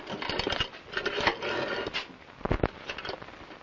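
Footsteps and small clicks on a hard floor, with a heavier knock about two and a half seconds in.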